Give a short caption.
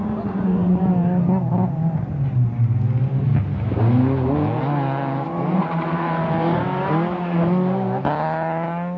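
Rally car engines revving hard as the cars pass, the pitch climbing and falling in steps with gear changes and lifts off the throttle.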